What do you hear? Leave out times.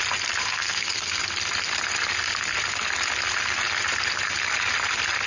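Lumpiang shanghai spring rolls frying in a pan of hot oil.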